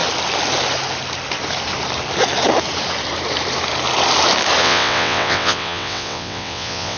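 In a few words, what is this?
waves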